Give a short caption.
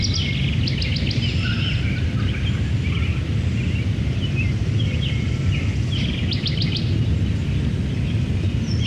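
Rural summer field ambience: a steady low rush of wind under songbirds chirping.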